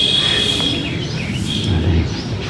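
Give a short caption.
Birds chirping and calling outdoors.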